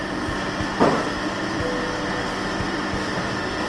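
Steady mechanical hum of restaurant room noise with a low drone, and a brief voice-like sound about a second in.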